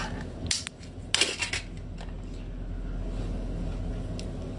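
Sharp metallic clicks and a short clatter about a second in as the thin metal pull-tab lid of a food can is torn free and handled, then a steady low hum.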